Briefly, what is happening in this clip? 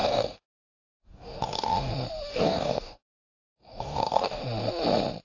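Snoring.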